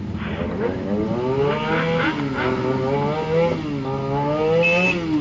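Several motorcycle engines running together, idling with throttle blips so that the pitch rises and falls repeatedly as the group moves off. A short horn beep comes about four and a half seconds in.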